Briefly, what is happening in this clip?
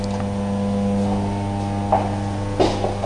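Steady low electrical mains hum from powered plant equipment and lighting.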